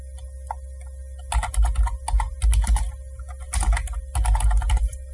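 Typing on a computer keyboard: quick runs of keystrokes start about a second in and stop about a second before the end, over a faint steady hum.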